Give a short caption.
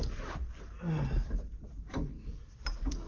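A mechanic's handling noise while reaching down to fit a socket wrench on an engine's crankshaft bolt: scattered light metal clicks and knocks.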